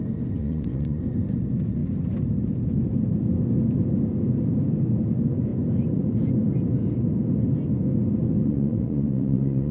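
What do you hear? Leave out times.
Jet airliner heard from inside the cabin during landing.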